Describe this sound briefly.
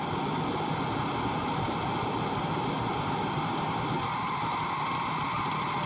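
Harsh noise wall played through a Laney guitar amplifier and speaker cabinet: a loud, dense, unchanging wall of distorted static.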